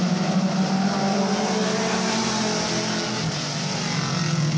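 A pack of stock cars racing together, several engines running loud and steady. The sound dips slightly about three and a half seconds in and builds again near the end.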